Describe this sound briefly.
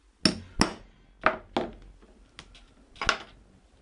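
Claw hammer striking a leather punch to punch holes through a small piece of leather on a cutting mat.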